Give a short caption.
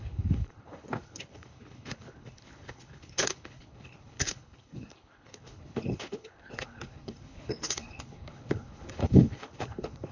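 Irregular metallic clicks, clinks and knocks from a rusty, dirt-caked computer power supply being taken apart by hand: its sheet-metal case and parts are handled and cut with snips, with a few duller thumps along the way.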